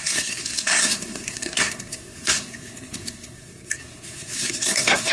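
Pages of a picture book being turned by hand: paper rustling and crinkling, with two sharp paper snaps in the middle and more rustling near the end.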